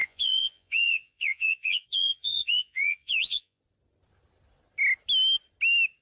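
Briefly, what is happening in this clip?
Oriental magpie-robin (kacer) calls played as a bird-trapping lure.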